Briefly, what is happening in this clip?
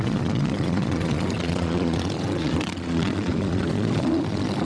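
A group of motorcycles riding off together, their engines running and revving in a loud, continuous mass, with rising and falling pitch as throttles open and close.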